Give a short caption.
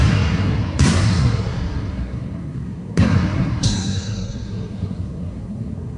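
A basketball hitting a hardwood gym floor in four single, hard bounces spaced well apart, each one echoing on through the large hall.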